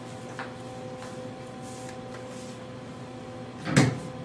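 Steady electrical hum in an X-ray room, with a few faint ticks, then one sharp click about four seconds in as the X-ray tube's collimator light is switched on.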